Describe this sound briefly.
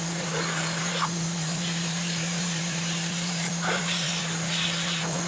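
Desktop CNC router cutting a pocket in a pine board. The spindle runs with a steady high whine over a constant hum, while the stepper-driven axes whir in short rising and falling sweeps and the bit gives off scattered sharp ticks as it bites into the wood.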